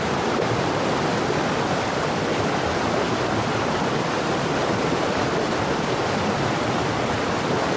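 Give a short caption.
A large waterfall: several wide torrents of water falling down a rock cliff, giving a steady, even rush of water noise with little deep rumble.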